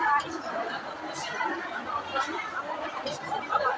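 Women talking together in casual conversation at a café table.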